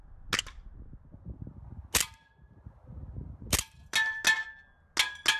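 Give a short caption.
A full-metal 1911 CO2 blowback BB pistol firing.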